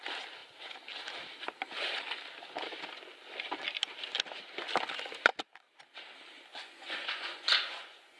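Footsteps crunching through dry fallen leaves and twigs at a walking pace, with one sharp crack about five seconds in. After a brief break the crunching steps go on and then die down.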